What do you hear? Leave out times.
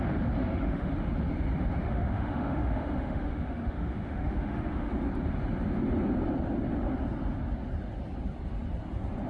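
Jet engines of an American Airlines narrow-body airliner on the runway.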